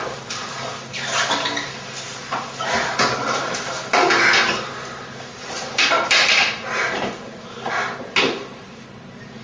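Irregular clattering and clinking of hard objects, in a string of short bursts that die down near the end.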